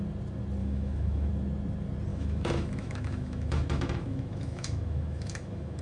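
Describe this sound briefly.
Metal cookie scoop scraping ice cream and clinking against a glass dish.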